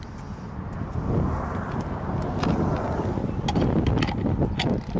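A metal spoon clicks a few times against a tin can and a plastic box while dog food is scooped in, near the end. Under it, a low rumbling noise swells about a second in and stays loud.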